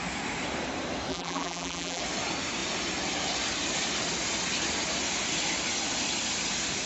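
Oxygen-fed fire at a burning oxygen supply shed, giving a steady rushing noise that stays even, with no separate bangs.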